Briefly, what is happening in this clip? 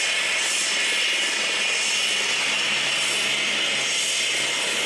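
Cessna 208 Caravan's single PT6A turboprop engine running as the aircraft taxis: a steady, loud turbine whine over a propeller drone.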